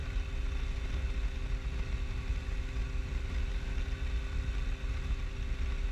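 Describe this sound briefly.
Phantom X1 ultralight's two-stroke engine running steadily in flight, its drone easing slightly lower in pitch over the descent toward the field, under heavy wind rush on the microphone.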